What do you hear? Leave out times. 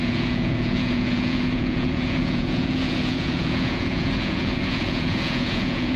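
Heavy rain beating on a car's windscreen and roof, heard from inside the cabin, over the steady hum of the car's engine and tyres on the wet road.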